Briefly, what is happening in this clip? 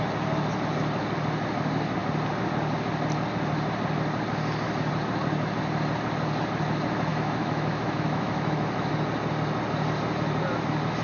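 Crane engine running steadily, with a low, even throb, while it holds a dome on its hook.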